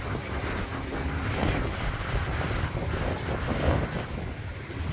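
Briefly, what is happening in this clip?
Freight train of tank cars rolling past: a steady rumble of steel wheels on rail, with scattered clanks and clatter.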